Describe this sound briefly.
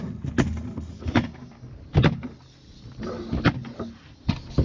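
Pneumatic coil roofing nailer firing nails into the roof.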